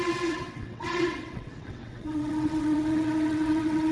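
Steam chime whistle of Baldwin 2-6-6-2 articulated locomotive 1309 blowing close ahead. A long blast ends about half a second in, then comes a short toot about a second in, and after a brief pause a long steady blast begins a little past two seconds. The pattern fits the close of a long-long-short-long grade-crossing signal.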